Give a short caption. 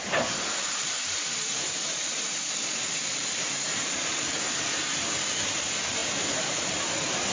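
Two steam locomotives double-heading, a Caledonian 0-6-0 and an LMS Jinty 3F 0-6-0 tank engine, hissing loudly with their cylinder drain cocks open.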